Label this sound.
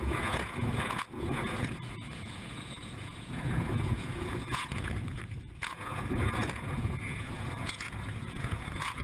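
dishwasher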